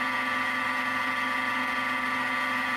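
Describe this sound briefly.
Mini milling machine with a 1 HP servo motor and toothed belt drive running a 3-inch fly cutter through a single 10-thousandths pass across 6061 aluminium: a steady, even whine of several held tones.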